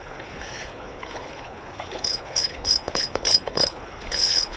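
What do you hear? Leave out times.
Steady rush of river current and wind.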